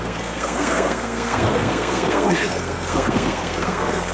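Kayak paddle strokes in calm water: the blades splash in and drip as the fishing kayak glides along, the strongest splashes about halfway through.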